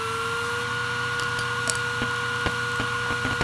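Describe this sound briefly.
Toshiba X300 Performance HDWR460 6TB 7200 rpm hard drive woken from sleep. A few clicks.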